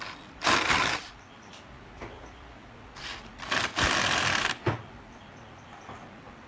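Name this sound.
power drill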